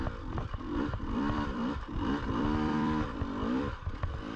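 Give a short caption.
KTM dirt bike engine revving up and down again and again as it is ridden over a rutted trail.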